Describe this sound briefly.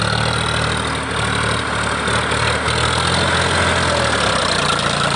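Powertrac Euro 47 tractor's three-cylinder diesel engine running steadily as the tractor pulls through deep paddy-field mud.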